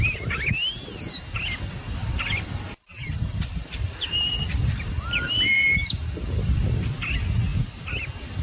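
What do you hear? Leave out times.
Scarlet-headed blackbird singing a phrase of clear whistled notes, with a rising slur and a high falling whistle.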